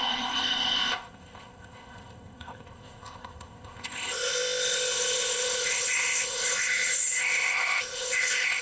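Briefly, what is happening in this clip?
Handheld rotary tool (Dremel) grinding into the black plastic tabs of a boat gauge housing to cut them free, its motor whine sagging in pitch as the bit bites.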